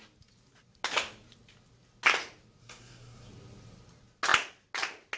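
Students clapping a written rhythm together in unison: three single claps about a second apart, a gap held as a counted rest, then three quicker claps near the end.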